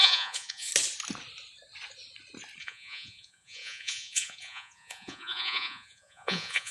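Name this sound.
goat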